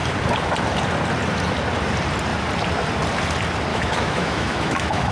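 Steady wind and water noise with a few faint clicks scattered through it.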